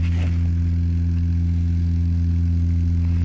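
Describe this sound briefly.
Turboprop airliner's propellers and engines droning inside the cabin during the descent: a steady low hum with a few even overtones.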